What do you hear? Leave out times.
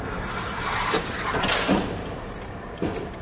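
Car interior road noise recorded by a dashcam while driving: a steady low rumble of engine and tyres, with a few short knocks.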